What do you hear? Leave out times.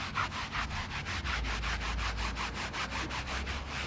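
Stiff brush scrubbing upholstery cleaner into a car's fabric floor mat.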